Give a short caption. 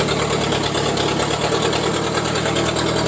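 Small cab-over dump truck's engine labouring as the truck crawls through deep mud.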